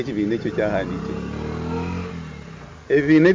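A passing motor vehicle's engine, swelling and then fading over about two seconds, with a man's speech before and after it.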